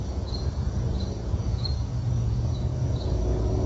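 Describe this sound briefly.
Hunter Original ceiling fan's oil-bath motor running at the lowest setting of a variable speed control.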